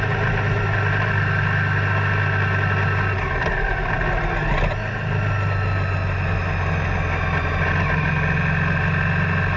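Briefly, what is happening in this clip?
Motus 1650 cc Baby Block V4 motorcycle engine running on steady throttle at road speed.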